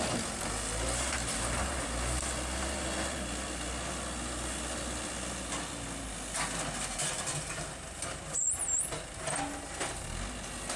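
Diesel engine of a JCB backhoe loader running steadily as its bucket knocks down a stone wall, with sharp cracks and knocks of breaking masonry several times.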